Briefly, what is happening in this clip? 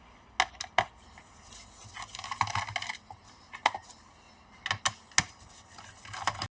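Sharp, irregular clicks and taps of a screwdriver working the captive bottom-cover screws of a Dell Latitude 5590 laptop, with light scuffing of gloved hands on the cover between them. The screws are held by plastic stoppers and only unwind, they do not come out.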